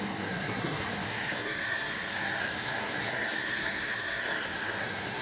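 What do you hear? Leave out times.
E4 series double-decker Shinkansen passing at speed close by: a loud, steady rush of wheels and air that grows a little louder.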